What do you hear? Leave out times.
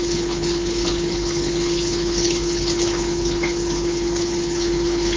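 Tomatoes frying in oil in a pan, a faint steady sizzle with scattered small crackles, over a steady hum.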